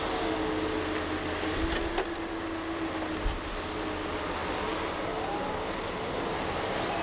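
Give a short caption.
Doosan DX225LC hydraulic excavator running steadily under load as it digs and swings, its diesel engine and hydraulics giving an even drone.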